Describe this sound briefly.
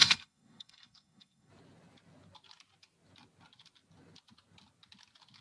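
Computer keyboard typing: a faint, irregular run of quick key clicks.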